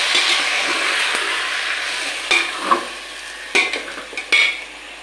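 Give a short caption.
Chicken curry frying in a steel pot, the sizzle dying down, while a spatula stirs it and scrapes and knocks against the pot several times.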